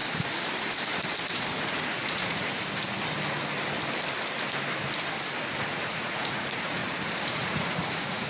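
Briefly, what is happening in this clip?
Heavy rain falling steadily on the street and driveway.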